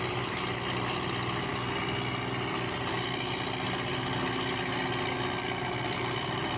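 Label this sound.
tractor engine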